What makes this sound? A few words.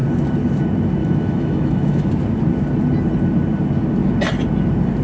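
jet engine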